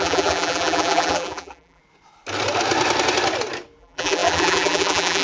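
Lervia electric sewing machine stitching in three runs of rapid needle strokes, the motor speeding up at the start of each run and slowing as it stops, while a folded hem is sewn on a fabric face-mask layer.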